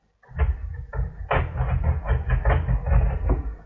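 Plastic palmrest of a ThinkPad T440s laptop being pried apart by hand at its edge: a fast, irregular run of clicks and scratchy creaks as the snap clips are worked loose, starting about half a second in.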